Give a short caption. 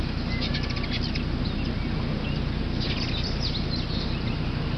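Ruby-throated hummingbirds at sugar-water feeders: faint high chips and short rapid chattering ticks, several times over, above a low steady background hum.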